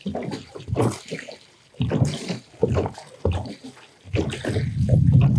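Water poured from a plastic jerrycan onto the stones and gravel of a gabion wall, splashing in uneven spurts. About four seconds in, a louder steady low rumble sets in over it.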